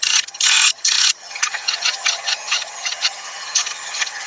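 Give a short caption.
Flat steel hand file rasping over wood in long back-and-forth strokes.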